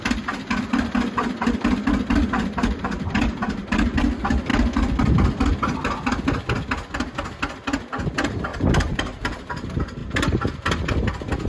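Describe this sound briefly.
John Deere G two-cylinder tractor engine running with its quick, even popping exhaust beat as the tractor drives off.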